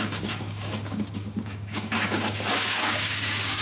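Thin blue sanding pad rubbed by hand back and forth along the grain of a hollow-body guitar's unfinished wooden top: a dry, hissy scratching, fainter for a couple of seconds and louder again near the end. A steady low hum runs underneath.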